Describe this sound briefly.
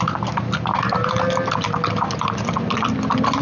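Hooves of several horses walking on a paved road: an uneven, continuous clip-clop of many overlapping hoofbeats.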